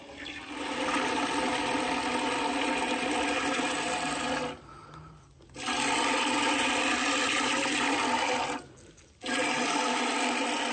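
Hand-milking a cow: milk squirting in streams into a nearly empty enamel pail, a steady hiss with a faint ringing tone from the pail. It comes in three stretches, broken by short pauses about four and a half and eight and a half seconds in.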